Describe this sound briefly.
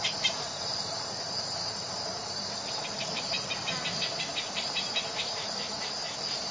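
Steady, high-pitched chorus of singing insects with a fast pulsing shimmer.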